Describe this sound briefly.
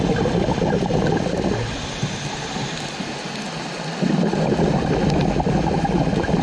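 Scuba diver breathing through a regulator underwater.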